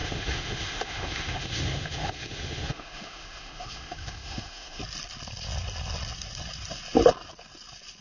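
Underwater reef ambience: a constant fine crackle of clicks over a low rush of water. It drops quieter about two and a half seconds in, and a brief louder burst comes about six and a half seconds in.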